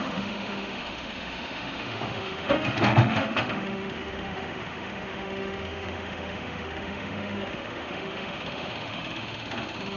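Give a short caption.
John Deere 595D wheeled excavator running steadily while it digs and loads earth, the engine and hydraulics holding a steady drone.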